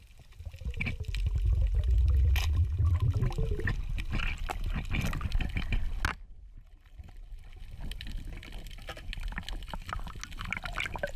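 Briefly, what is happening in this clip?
Water gurgling and rushing around an underwater camera as it moves, in two stretches of low rumbling with a quieter spell between, and a few sharp knocks.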